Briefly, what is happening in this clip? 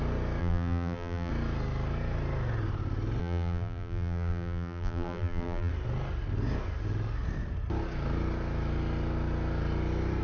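Off-road motorcycle engine running hard under load in deep sand, its pitch rising and falling again and again as the throttle is worked to keep momentum.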